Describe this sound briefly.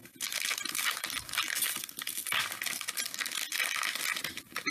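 Foil wrapper of a Donruss football card pack being torn open and crinkled by hand: irregular crackling and tearing.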